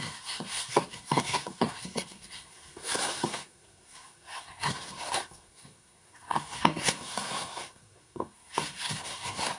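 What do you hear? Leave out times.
A spoon stirring thickening slime in a plastic bowl, in irregular scraping, clicking strokes. The mix of white glue, cornstarch and borax-glycerin activator is being worked until it firms into slime.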